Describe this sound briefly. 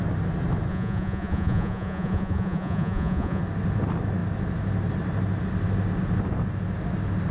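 Boat engines running steadily under way, heard from aboard a landing craft.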